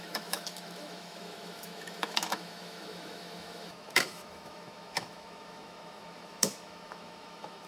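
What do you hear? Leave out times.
Small 3D-printed plastic parts clicking and snapping as they are popped off and set down on a flexible steel 3D-printer build plate.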